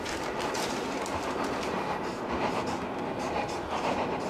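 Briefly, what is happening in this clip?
Clothes and a cardboard box being handled, rustling with light knocks, over a steady rumbling noise.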